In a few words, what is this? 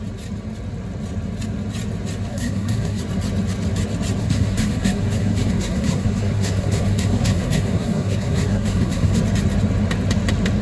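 grater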